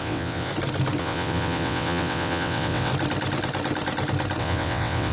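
Sewing machine running at a steady speed, stitching cotton fabric with a rapid, even clatter of the needle. It stops abruptly at the end.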